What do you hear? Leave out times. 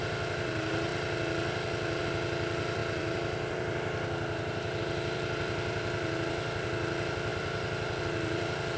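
Small petrol engine on an ATV-mounted Jussi 400 hydraulic crane running steadily.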